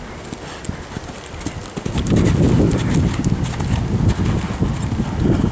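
Hoofbeats of a horse cantering on an arena's sand footing, joined by a louder low rumble from about two and a half seconds in.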